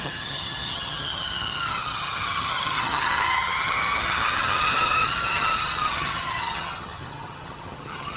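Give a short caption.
Electric RC cars' brushless motors and drivetrains whining as they drive around on asphalt. The whine rises and falls in pitch in several long sweeps as they speed up, turn and slow, with a low rumble of tyres underneath.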